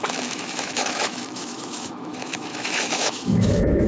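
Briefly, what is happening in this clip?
Crinkling and rustling of white stuffing paper being pulled out of a leather crossbody bag, with handling noise from the bag.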